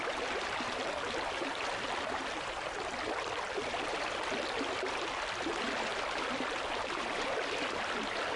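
Steady rush of a flowing stream, running water with small flickers of splashing through it.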